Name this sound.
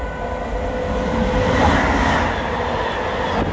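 freight train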